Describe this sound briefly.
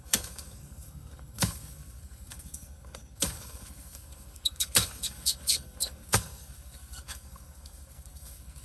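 Bamboo being chopped with a blade.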